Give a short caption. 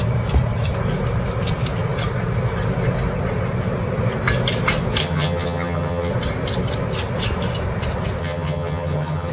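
Paintbrush bristles scrubbing over the metal, copper windings and glass of a CRT's neck and deflection yoke, flicking off flakes: fine scratchy ticks over a steady low hum.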